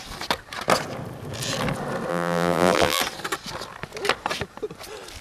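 Skateboard on asphalt and a concrete ledge: wheels rolling, with loud clacks of the board hitting the ledge and ground right at the start, about half a second in, and a quick double clack about two and a half seconds in. A few fainter knocks follow near the end.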